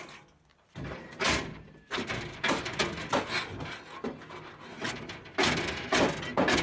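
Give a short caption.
Rusted steel trailer fender being wrenched back and forth by hand and torn free, with many rapid sharp cracks and clanks of bending, tearing sheet metal.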